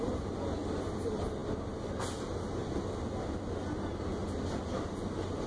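R68 subway car running through the tunnel, heard from inside the car: a steady rumble of wheels and running gear on the rails. A single sharp click comes a little over one and a half seconds in.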